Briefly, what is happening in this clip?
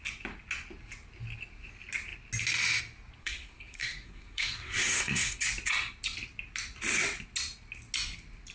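Close-up eating of shellfish by hand.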